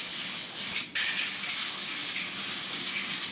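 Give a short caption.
Compressed-air blow gun hissing as it blows off the machine vises.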